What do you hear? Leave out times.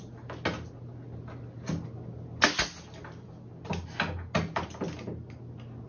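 Pneumatic nail gun firing into the pine pieces of a wooden beehive frame.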